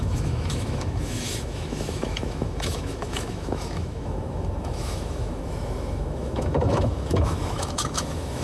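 Car cabin noise while driving: a steady low rumble of engine and road, with two loud knocks about half a second apart and a sharp click near the end.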